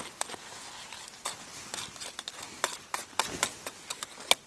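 Small camp pot being handled, with a metal spoon clinking and scraping inside it. Scattered clicks, then a quick run of about seven sharp taps near the end.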